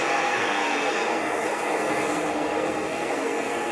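Electric arc welding on a steel roof truss: a steady hiss.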